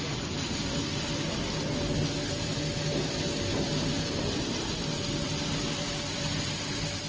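Continuous gas-heated corn nut roasting machine running, its steel mesh conveyor belt giving a steady mechanical rattle over a steady high hiss and a faint hum.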